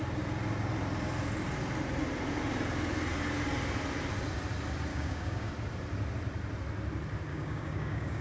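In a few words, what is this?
budgie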